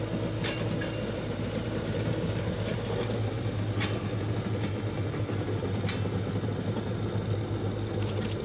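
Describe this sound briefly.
SNCF X 2800 diesel railcar pulling out with its trailers.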